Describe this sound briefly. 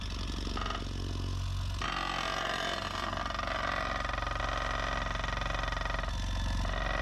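Homemade plate compactor driven by an electric vibration motor, running over loose asphalt crumb: a steady low hum with a continuous rattle.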